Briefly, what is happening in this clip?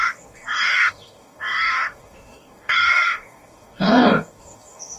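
A crow cawing over and over.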